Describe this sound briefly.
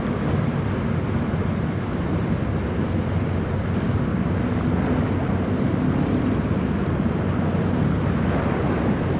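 Strong wind blowing across the microphone over a steady low rumble.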